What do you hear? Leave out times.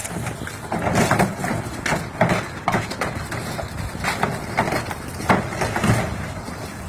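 Water spraying from a running garden hose that a dog carries in its mouth, splashing onto paving and into a hard plastic paddling pool with irregular crackling spatters.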